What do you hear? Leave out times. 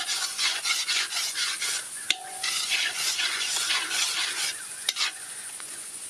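Steel ladle stirring and scraping chopped onions in an iron kadai, clanking repeatedly against the pan, while the onions sizzle in hot oil.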